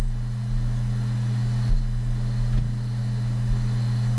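A steady low hum of a few fixed tones, with a few faint ticks about two and three seconds in.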